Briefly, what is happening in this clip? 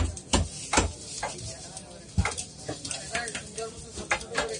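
Raw fish being sliced on a bonti, a fixed curved blade, as the pieces are drawn against its edge.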